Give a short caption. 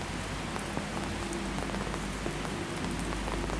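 Steady rain falling on a wet street, with many separate drops ticking close by over a faint low steady hum.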